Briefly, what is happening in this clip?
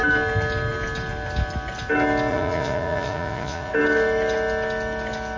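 Hamilton Headmaster schoolhouse wall clock striking two o'clock: the ringing left by an earlier note dies away.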